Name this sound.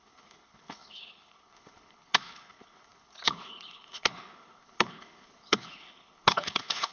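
knife chopping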